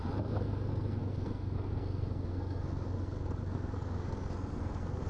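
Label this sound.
motorcycle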